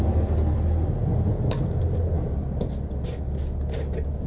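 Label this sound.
engine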